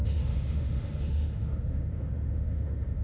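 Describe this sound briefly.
Steady low rumble of a moving passenger train heard from inside the carriage.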